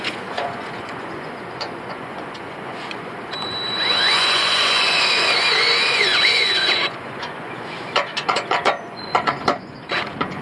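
Cordless drill driving a screw through a metal rope cleat into an aluminium pole: the motor runs for about three seconds with its pitch wavering under load, then stops suddenly. A quick run of sharp clicks follows near the end.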